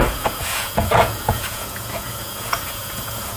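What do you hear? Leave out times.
Hands pressing and patting out raw flatbread dough on a floured board.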